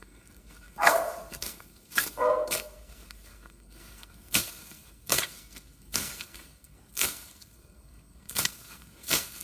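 A machete slashing through weeds and grass, about six quick swishing strokes in the second half. Early on, two louder cries that fit a dog barking.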